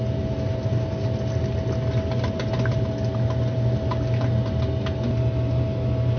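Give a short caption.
Water pattering and dripping onto potted plants being watered, with many small scattered ticks and splashes over a steady low hum.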